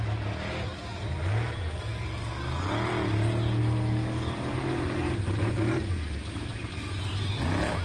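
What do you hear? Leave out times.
Monster truck engine revving, its pitch rising and falling repeatedly.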